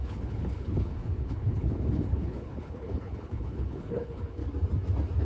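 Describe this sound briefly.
Steam-hauled heritage passenger train running on the line, heard from an open coach verandah: a steady low rumble of the coaches with wheels clattering over the rail joints.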